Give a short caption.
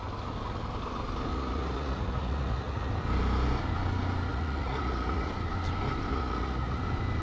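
Motorcycle running while riding over a rough dirt and gravel road, with a steady heavy low rumble.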